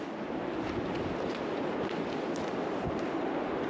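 Steady wind blowing through coastal pine trees, an even rushing noise, with a few faint, irregular clicks.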